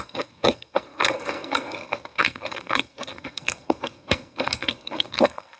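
A person chewing food with the mouth closed: irregular wet clicks and smacks, a few each second.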